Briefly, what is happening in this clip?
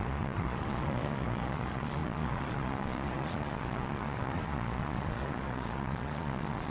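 Small foam paint roller rolling paint back and forth along a car's roof, a steady rubbing.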